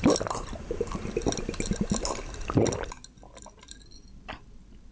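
A person drinking from a glass close to the microphone: wet gulps and slurps, dense for about three seconds, then thinning out to a few quieter swallows.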